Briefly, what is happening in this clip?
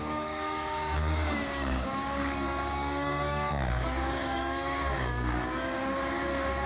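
Nitro engine and rotors of a SAB Goblin 700 radio-controlled helicopter in flight, the engine speed held nearly constant by a governor, dipping briefly a few times under load.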